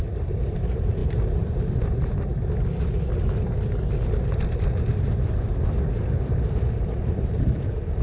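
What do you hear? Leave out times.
Steady low rumble of a bicycle ride: wind on the microphone and tyres on the road.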